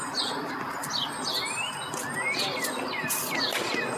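One sharp crack of a tennis racket striking the ball about three and a half seconds in, the loudest sound here, over repeated bird chirps.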